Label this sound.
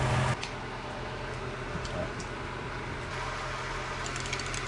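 frying bacon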